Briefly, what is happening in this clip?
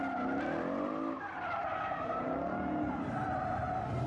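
Ford Mustang drifting: its engine revs rise and fall while the rear tyres skid and squeal.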